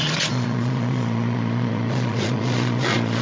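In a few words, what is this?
plastic packaging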